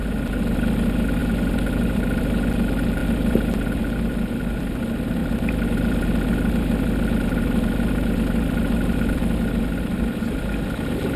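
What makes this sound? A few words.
car engine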